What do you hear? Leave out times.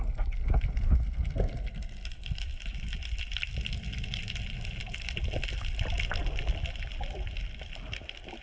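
Seawater splashing and bubbling loudly around the camera as it goes into the sea.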